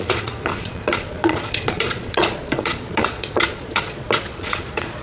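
A perforated wooden spatula stirring and scraping in a clay pot, with irregular sharp clicks and crackles as asafoetida pieces and fenugreek seeds fry in hot oil.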